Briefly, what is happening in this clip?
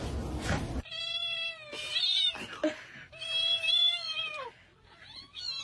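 A cat meowing repeatedly.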